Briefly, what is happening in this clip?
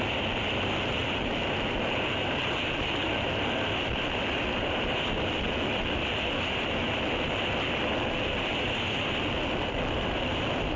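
Passenger train running at speed, heard from inside the carriage by an open window: a loud, steady rumble of wheels on rails mixed with rushing air, with no pauses or sudden events.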